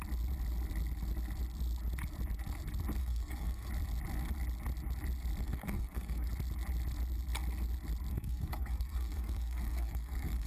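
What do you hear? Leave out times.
Mountain bike rolling over a dirt singletrack, heard through a bike-mounted camera: a loud, steady low rumble of wind and vibration on the microphone, with scattered clicks and rattles from the bike bumping over the trail.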